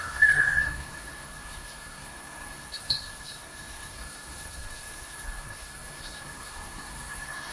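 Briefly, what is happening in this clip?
Short bird chirps, four or five of them spread out.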